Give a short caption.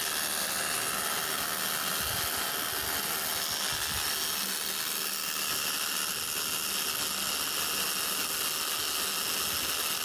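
Tattoo machine running steadily as its needle lines a band tattoo on a forearm, an even hum with a hiss over it.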